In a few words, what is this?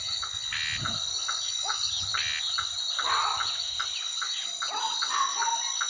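frogs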